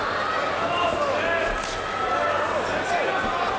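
Crowd noise: a steady murmur of many voices with scattered individual shouts.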